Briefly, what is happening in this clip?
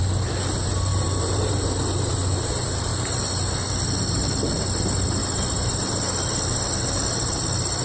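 Steady chorus of insects, several overlapping high continuous tones.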